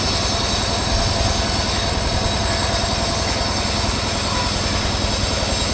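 A railway locomotive running steadily close by: an even low rumble with a few faint high-pitched whining tones over it.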